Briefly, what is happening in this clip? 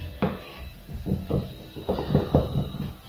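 Spoon stirring a thick potato-and-flour paste in a bowl.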